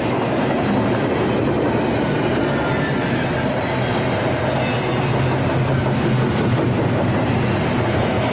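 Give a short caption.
Double-stack intermodal container train passing close by: a loud, steady rumble and clatter of the well cars' wheels rolling on the rails.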